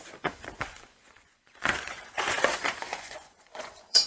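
Paper rustling as a glossy instruction booklet is handled and opened on a tabletop, with a few light clicks and a sharper, crisp page rustle a little after four seconds in.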